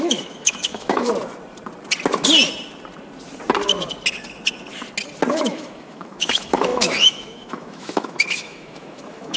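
Tennis rally on a hard court: sharp pops of racket strings hitting the ball and the ball bouncing on the court, traded back and forth about once a second, with short vocal grunts from the players on some shots.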